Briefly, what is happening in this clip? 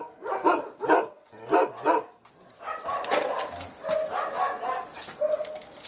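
Many shelter dogs barking and yelping.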